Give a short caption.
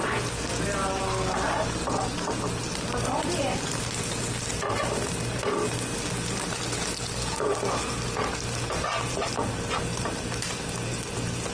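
Beaten egg sizzling in a large rectangular pan while plastic spatulas scrape and knock against the pan, rolling a giant omelette.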